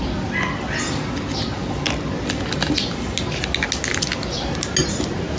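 Light clicks and taps from handling a spice sachet and a ceramic bowl, bunched in the middle, with one sharper knock about four and a half seconds in.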